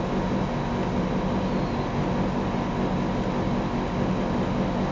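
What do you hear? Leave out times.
Steady mechanical hum of a room air conditioner running. The floppy drive's stepping clicks do not stand out from it.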